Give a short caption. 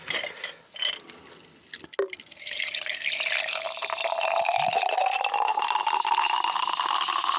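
Fanta soda poured from a plastic bottle into a glass jar over ice.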